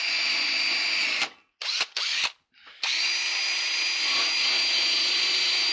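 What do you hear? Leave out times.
Cordless drill running a wire wheel brush, scouring old felt and glue off the rim of a clothes dryer panel.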